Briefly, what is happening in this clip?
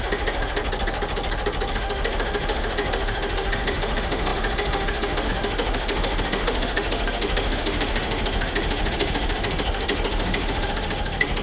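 Restored Massey Ferguson 35 tractor's engine idling steadily, with an even, rapid firing beat.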